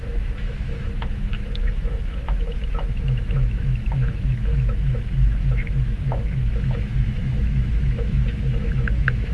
Segbroeklaan, Den Haag - hydrophone rec at a little dock, next to the bridge
Mic/Recorder: Aquarian H2A / Fostex FR-2LE